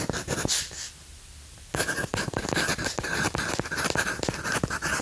Sound effects > Objects / House appliances
Writing on paper with pencil 01
pencil, sheet, signature